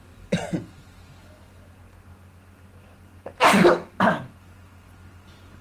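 A person coughing twice, close together, about three and a half seconds in, the first cough the louder, after a brief throat sound just after the start; a steady low hum runs underneath.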